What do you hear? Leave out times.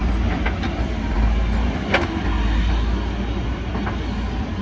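JCB backhoe loader's diesel engine running steadily under load as the front bucket pushes soil and stones.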